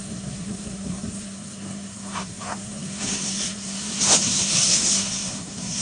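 Bathwater around a fizzing bath bomb, over a steady low hum; from about halfway through, several short hissing swishes of water as a hand stirs it.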